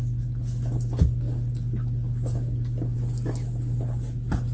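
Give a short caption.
Three-week-old standard poodle puppies nursing: many small wet suckling clicks and rustles as they jostle on a blanket, over a steady low hum.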